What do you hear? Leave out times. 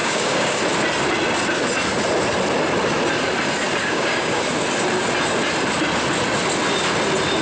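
Freight wagons (tank cars and covered hoppers) rolling past close by: a steady, loud rumble of steel wheels on the rails with the rhythmic clatter of wheels over the rail joints.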